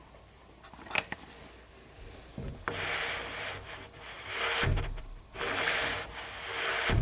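Clear vinyl bottom sweep of a DreamLine Prism Plus glass shower door rubbing along the tile as the door swings, in a few rough strokes about a second long, with a sharp click about a second in.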